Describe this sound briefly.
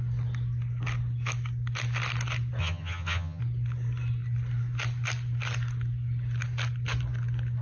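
A plastic 4x4 speed cube being turned by hand.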